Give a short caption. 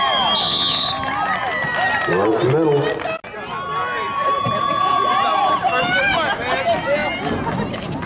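Spectators at a youth football game shouting and cheering during a play, many voices yelling over one another, some drawn out into long calls.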